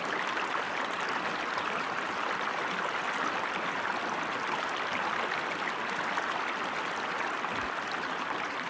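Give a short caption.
Shallow rocky creek running over stones in small rapids: a steady rush and splash of water.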